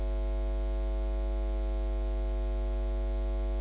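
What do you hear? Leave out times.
Steady electrical mains hum: a low buzz with many overtones that does not change at all.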